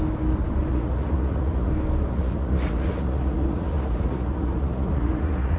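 Outdoor city ambience: a steady low rumble of distant traffic, with a faint wavering hum and a brief sharp click about two and a half seconds in.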